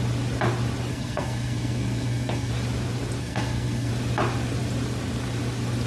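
Hot oil sizzling steadily around batter-coated quail eggs deep-frying in a nonstick pan, with a slotted spatula knocking against the pan five times. A steady low hum runs under it.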